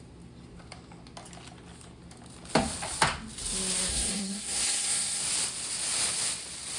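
Plastic bag rustling and crinkling, loud and continuous from about halfway through, after two sharp knocks. A brief low hum-like tone sounds just after the knocks.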